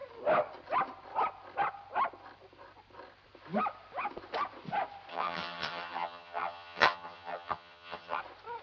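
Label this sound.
dog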